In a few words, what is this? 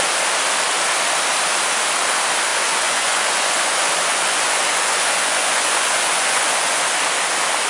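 stream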